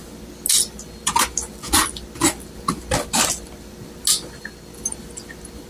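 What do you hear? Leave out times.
Close-miked eating sounds: a metal fork clicking and scraping on a foam takeout container.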